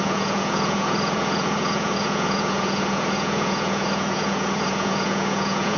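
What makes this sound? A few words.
cricket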